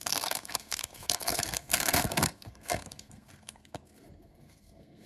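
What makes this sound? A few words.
card pack wrapper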